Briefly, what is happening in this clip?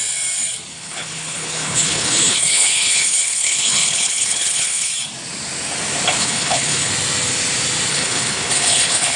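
Angle grinder with a cutting disc slicing through light-gauge steel channel.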